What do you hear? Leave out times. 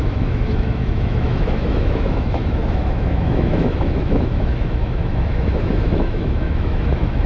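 Freight train of covered hopper cars rolling past close by, a steady heavy rumble with wheels clacking over the rail joints.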